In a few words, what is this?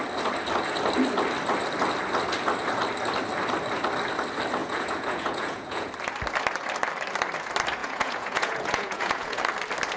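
applause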